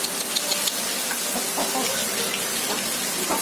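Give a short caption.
Free-range village hen clucking in short runs over steady rain.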